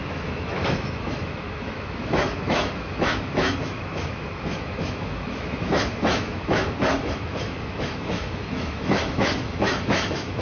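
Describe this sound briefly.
Flatcar wheels of a rail-carrying freight train clattering over rail joints in regular clusters of clicks, over the steady drone of two DD51 diesel-hydraulic locomotives pulling the load.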